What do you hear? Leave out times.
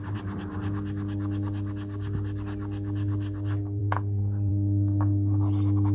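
A small carved bone piece being rubbed and scraped between the fingers, a quiet, continuous scratchy rubbing.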